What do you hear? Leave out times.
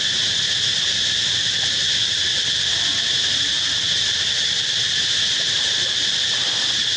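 Loud, steady high-pitched drone of insects, unbroken and unchanging throughout.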